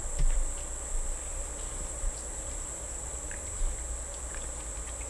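A cat crunching a freeze-dried mussel treat: a few scattered crunches and soft knocks over a steady high-pitched whine.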